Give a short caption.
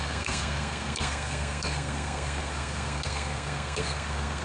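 Spatula knocking and scraping against a steel wok while vermicelli noodles, carrot and beef are stir-fried, with about ten sharp, irregular clanks over a light sizzle. A steady low hum runs underneath.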